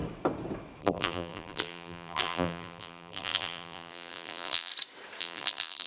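Irregular metallic clanks and knocks of steel tools and parts against a Dana 44 front differential. After a cut about three and a half seconds in, a quick run of sharp, high metal clinks of bolts and parts on the differential carrier.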